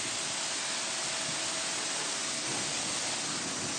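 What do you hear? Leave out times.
Pressure washer (jet wash) spraying a tiled patio: a steady, loud hiss of the water jet hitting the paving, with a faint steady whine under it.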